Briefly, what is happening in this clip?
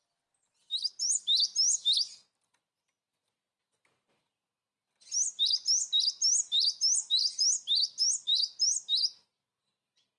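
Cinereous tit singing: three bouts of rapid, repeated high sweeping notes.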